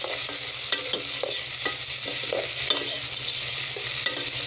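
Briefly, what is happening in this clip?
Diced tomatoes and onions sizzling in hot oil in a metal pot, with a spatula scraping and stirring against the pot in short, irregular strokes.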